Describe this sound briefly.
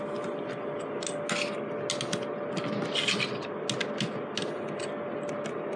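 Plastic LEGO bricks clicking and snapping together as small pieces are handled and pressed onto a model car: irregular small clicks in scattered clusters, over a steady faint hum.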